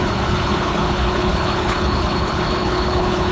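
Steady machine hum with a low rumble, holding two fixed tones throughout, with one faint tick about halfway through.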